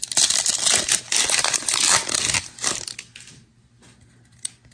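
Wrapper of a 2021 Illusions football card pack being torn open and crinkled by hand. It stops a little over halfway through, leaving only a few faint ticks.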